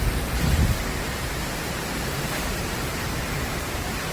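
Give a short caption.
Tropical thunderstorm rain and wind.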